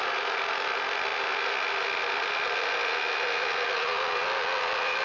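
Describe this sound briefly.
Nitro glow-fuel engine of an RC boat idling steadily with the boat out of the water, just after a pull start.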